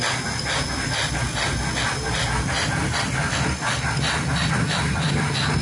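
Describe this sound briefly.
Sound decoder in an Nn3-scale model steam locomotive playing steam exhaust chuffs through its tiny speaker as the locomotive runs.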